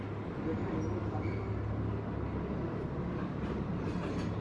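Covered freight wagons of a goods train rolling slowly past: a loud, steady rumble of steel wheels on rail, with a few clicks near the end as wheels cross rail joints.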